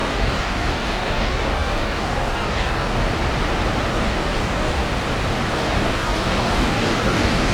fresh wind in the trees, near former waterworks, boilerhouse
(SD702, MKH8020)
Zehdenick, Germany